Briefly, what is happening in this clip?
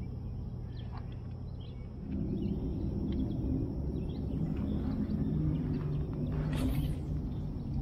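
Many small birds chirping and calling over a steady low hum.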